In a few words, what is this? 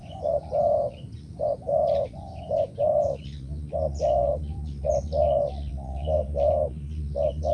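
dove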